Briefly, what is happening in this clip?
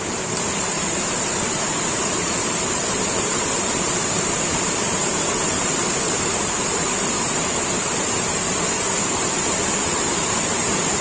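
Steady forest ambience: an even rushing hiss with a continuous high-pitched insect drone over it, unchanging throughout.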